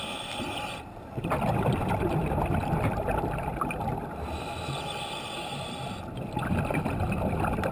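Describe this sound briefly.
Scuba diver breathing underwater through a regulator.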